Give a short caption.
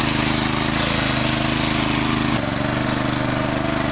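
Engine of a VARI tractor running steadily under load as it pulls a plow through the soil.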